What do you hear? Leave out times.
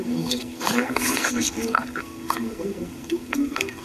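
Close handling noise: fingers fumbling with a small cardboard jewellery box right against the phone's microphone, a string of irregular clicks, scrapes and crunches.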